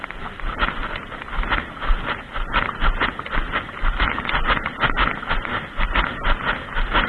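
A ridden Egyptian Arabian mare's hooves: a quick, uneven run of hoofbeats, about four or five a second.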